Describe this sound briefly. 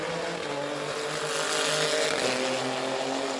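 Renault R.S.01 race car's twin-turbo V6 accelerating hard, its pitch climbing through the revs.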